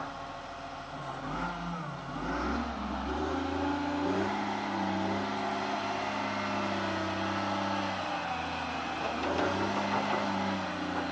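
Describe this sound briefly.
Cat 950G Series II wheel loader's diesel engine revving up and dropping back again and again as the machine drives and works its bucket, with a whine that slides up and down in the later part.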